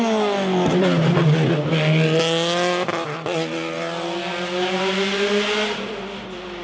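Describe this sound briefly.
Hillclimb racing cars, single-seaters and sports prototypes, accelerating hard through the gears in a string of separate passes. The engine note climbs in pitch through each gear and drops sharply at each shift.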